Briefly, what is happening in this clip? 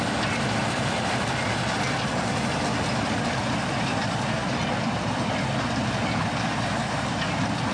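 Grimme SE 150-60 trailed beet harvester working as it lifts red beet: a steady mechanical rattle of its sieve webs and conveyors over the running engine pulling it. It grows slightly fainter as the machine moves off along the rows.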